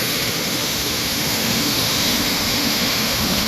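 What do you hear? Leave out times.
Steam locomotive boiler blowdown.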